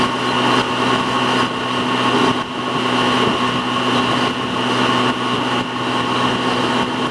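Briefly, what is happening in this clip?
A Yamaha FJR1300 sport-touring motorcycle's inline-four engine running steadily at highway speed, heard with wind and road noise.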